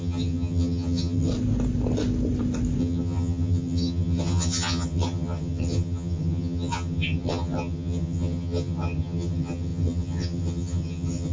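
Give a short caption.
Chewing and crunching crisp raw cucumber.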